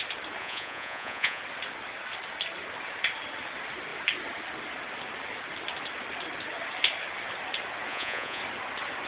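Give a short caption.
Steady rain hiss with scattered sharp ticks of drops striking something close by.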